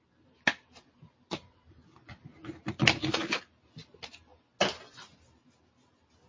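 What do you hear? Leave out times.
A Topps Tribute trading-card pack's foil wrapper crinkling and being torn open by hand. A few light clicks come first.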